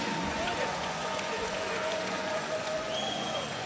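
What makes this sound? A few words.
boxing bell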